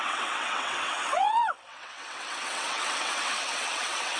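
Steady rushing of a muddy flash-flood torrent pouring down a hillside. About one and a half seconds in, a person gives one short high cry; the rushing dips right after it and builds back up.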